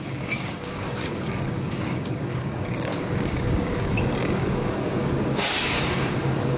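Fuxing high-speed train standing at the platform with a steady low hum, broken about five and a half seconds in by a sudden sharp hiss of compressed air being let out, which dies away within half a second.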